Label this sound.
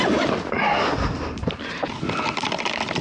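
packaging handling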